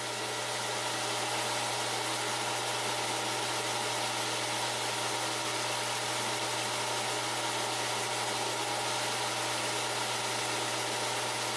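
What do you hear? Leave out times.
Geared-head metal lathe running at its 460 rpm setting.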